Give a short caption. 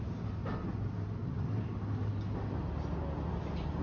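Kairi diesel railcar running along the line: a steady low rumble with a few faint clicks.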